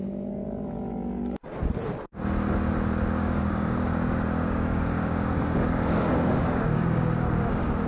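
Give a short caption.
Motorcycle engine running steadily while riding in highway traffic, with heavy wind and road noise on the microphone.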